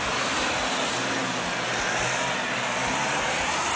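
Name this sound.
truck engine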